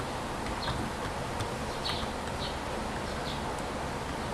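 A few soft clicks of keyboard typing and several short, high bird chirps over a faint steady hiss.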